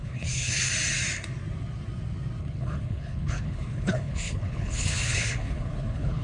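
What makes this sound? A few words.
vape exhale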